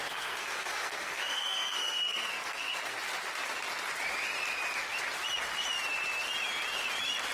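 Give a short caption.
Studio audience of children and adults applauding steadily, with many short, shrill high-pitched calls over the clapping.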